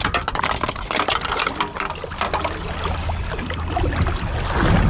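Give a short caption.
Shallow pond water sloshing and splashing around wading legs and hands.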